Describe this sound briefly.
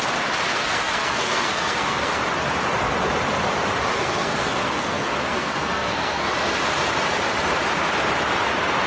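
Sea surf washing onto a sandy beach: a steady rush of noise that slowly swells and eases, with some wind on the microphone.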